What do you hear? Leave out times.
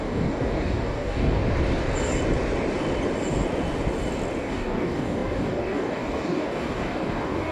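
Ocean surf washing in and out, with wind buffeting the microphone: a steady rush with a heavy low rumble.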